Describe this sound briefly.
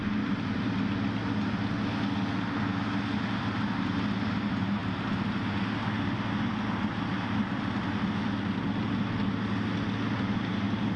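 CAT Challenger tractor's diesel engine running steadily as it pulls a scraper pan, a constant deep engine hum.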